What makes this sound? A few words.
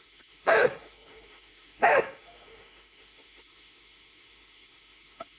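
dog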